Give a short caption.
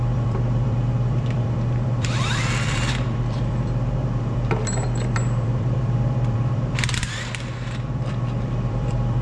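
Cordless power tool running in repeated short bursts, backing fasteners off a Detroit Diesel 4-53T engine so the blower can come off, over a steady low hum.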